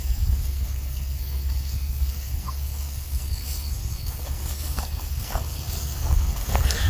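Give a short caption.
Outdoor ambience: a low, gusting wind rumble on the microphone, with a few scattered footsteps and rustles through the garden plants.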